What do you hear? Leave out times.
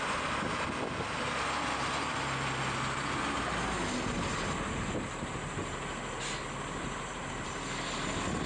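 Detroit six-cylinder turbo diesel of a Case 1085B Cruz Air wheel excavator running as the machine drives on its tyres, the engine note rising and falling with the throttle.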